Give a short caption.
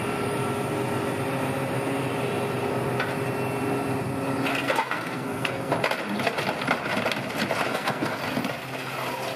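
A heavy machine's diesel engine runs steadily while the body of a 2008 Scania OmniLink city bus is crushed and torn apart for scrap.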